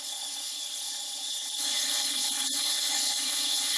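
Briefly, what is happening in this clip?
Bench belt-and-disc sander running steadily while small oak domino tiles are pressed against the sanding disc to sand the milliput dots flush.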